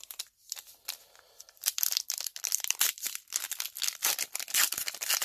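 Plastic wrapper of an O-Pee-Chee hockey card pack being torn open and crinkled by hand. A few scattered crinkles come first, then a dense run of crackling from about two seconds in.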